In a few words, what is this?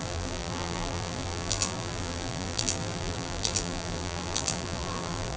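computer mouse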